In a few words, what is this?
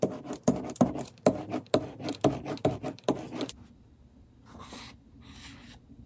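ink brayer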